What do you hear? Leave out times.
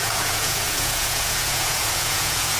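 Kara sev dough strands deep-frying in hot oil: a steady, even sizzle.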